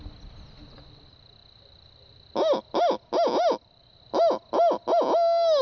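Loud owl hooting blown by a turkey hunter on an owl locator call, in the barred-owl rhythm: several short arched hoots in two groups, ending in one long drawn-out note that falls away. This is a locator call used to get roosted gobblers to gobble back.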